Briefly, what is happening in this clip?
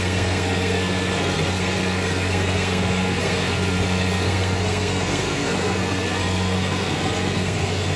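Rice combine harvester running steadily while harvesting, a constant low engine and machinery drone heard close up from the operator's seat.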